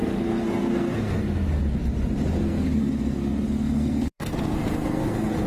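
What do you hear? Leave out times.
Car engine running steadily with road noise, heard from inside the cabin as the car drives along.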